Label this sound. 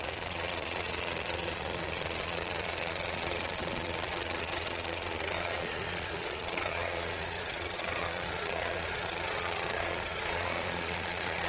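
diesel engine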